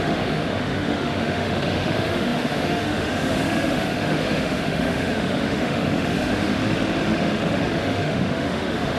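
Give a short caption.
Several karts' OHV clone single-cylinder four-stroke engines racing together, a steady overlapping buzz that keeps going without letting up, heard inside a large indoor arena.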